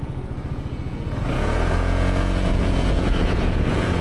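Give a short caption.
Honda ADV 160 scooter's single-cylinder engine running while riding along, with wind noise on the microphone.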